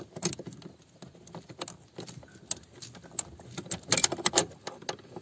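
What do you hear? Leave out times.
Hands working on a Škoda Felicia's steering-column ignition lock and switch box: irregular small clicks, knocks and rattles of metal and plastic parts and wiring connectors.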